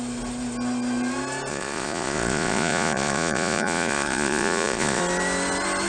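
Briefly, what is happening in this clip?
Audi RS3 LMS TCR race car's turbocharged four-cylinder engine at full throttle, heard from inside the cockpit, pulling up through the gears. The pitch climbs steadily and drops sharply at each of about five upshifts.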